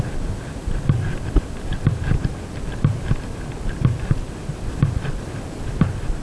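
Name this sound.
turn signal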